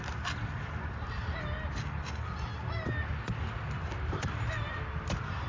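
Sharp knocks of a wooden-handled planting stick jabbed into dry, straw-covered soil to make holes for sowing rice: five strikes, two close together at the start and three about a second apart later. Faint wavering calls sound in the background.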